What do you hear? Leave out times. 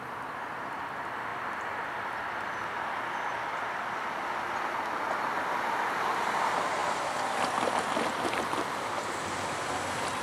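Road vehicles passing by.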